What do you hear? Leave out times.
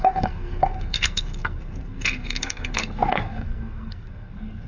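Steel bar being gripped and handled with locking pliers: a series of metal clinks and taps.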